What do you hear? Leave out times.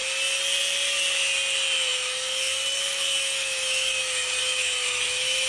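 Power grinder's abrasive disc grinding a forged steel bar: a steady motor whine under a harsh, hissing grind.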